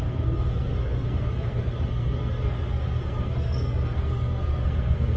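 Steady low rumble of background room noise in a large gym hall, with a faint constant high tone.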